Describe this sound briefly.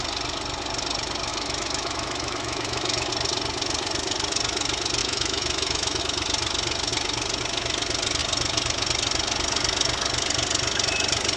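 Two class 752 diesel-electric locomotives hauling a freight train, their diesel engines working under load with an even low throb that grows steadily louder as they approach.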